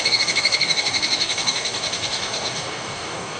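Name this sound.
squirrel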